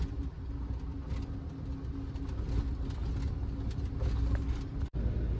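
BharatBenz truck's diesel engine and road noise heard inside the cab while cruising: a steady low drone with a constant hum and a few light rattles. The sound drops out for an instant about five seconds in, then carries on.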